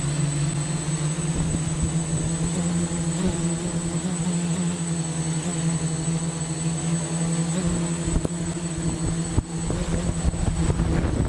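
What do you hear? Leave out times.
Eight brushless motors and 10-inch propellers of a 3D-printed octocopter buzzing steadily in flight, heard from its onboard camera, with a thin high whine above the hum.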